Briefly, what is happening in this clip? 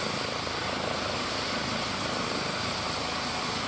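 Airbus H135 helicopter running on the ground with its main rotor and Fenestron tail rotor turning. Its twin turbine engines give a steady whine over the even rotor noise, unchanging throughout.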